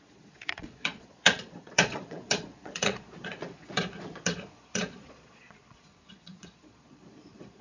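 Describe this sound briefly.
Ratchet clicking from the hand crank of a toy wooden-railway crane (Cranky the Crane) being turned, with scattered clicks and knocks of toy pieces being handled.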